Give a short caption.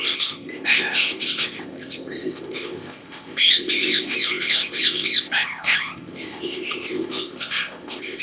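Domestic pigeons in a wire cage flapping their wings and cooing, with scuffling and sharp knocks throughout and bursts of high chirps.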